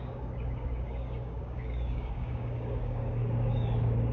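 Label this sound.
birds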